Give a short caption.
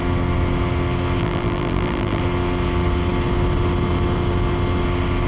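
A few knocks and clunks as the bow-mounted electric trolling motor is handled.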